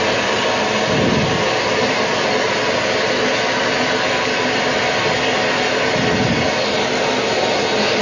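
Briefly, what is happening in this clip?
Vapor honing blast gun spraying a slurry of water and abrasive media on compressed air inside the cabinet.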